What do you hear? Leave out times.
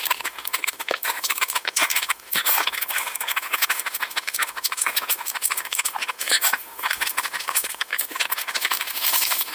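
Close-miked wet chewing and lip smacking of a person eating curry with rice and meat by hand: a dense, continuous run of sticky clicks and smacks, with fingers squelching through curried rice.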